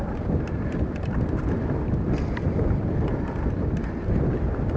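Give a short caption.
A steady low rumble of a vehicle on the move, with wind buffeting the microphone.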